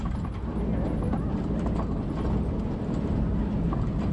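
Open-sided safari truck driving over an uneven dirt track: a steady low engine and road rumble with scattered small knocks and rattles from the vehicle body.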